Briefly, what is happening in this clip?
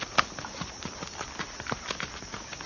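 Hoofbeats of a ridden Tennessee Walking Horse on a dirt trail, an uneven clip-clop that fades as the horse moves away.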